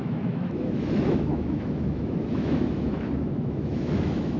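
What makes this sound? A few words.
wind and waves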